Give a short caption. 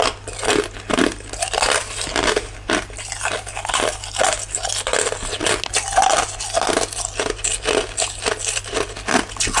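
Hard ice being bitten and chewed close to the microphone.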